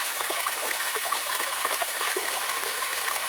成功里, Puli Township, Nantou County - stream
Small streams, In the middle of a small stream
Zoom H2n MS+ XY+Spatial audio